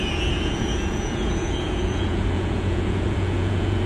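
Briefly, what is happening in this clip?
NJ Transit train approaching.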